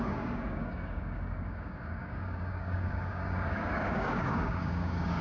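A vehicle passing outside, heard from inside a car: a broad rushing sound that swells to its loudest about four seconds in, then fades, over a steady low hum.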